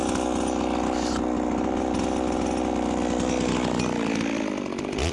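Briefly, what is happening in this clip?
Gas chainsaw bucking a log under load.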